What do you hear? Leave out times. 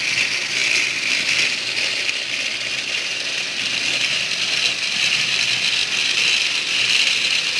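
Battery-powered Thomas & Friends toy trains running on plastic track.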